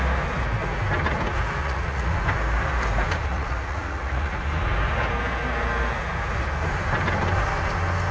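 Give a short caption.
John Deere 410B backhoe loader's diesel engine running as the machine drives and manoeuvres.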